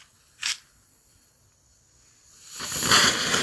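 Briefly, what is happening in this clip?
Scattered crackles and sharp pops while the fuse burns.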